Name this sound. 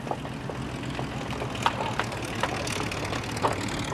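propeller aircraft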